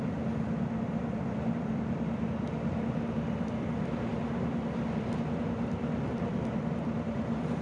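Fire engine's diesel engine running steadily with a constant hum, over the rushing noise of burning semi-trucks, with a few faint pops.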